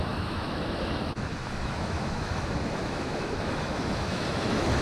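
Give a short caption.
Colorado River whitewater rushing and splashing around a packraft, loud and steady.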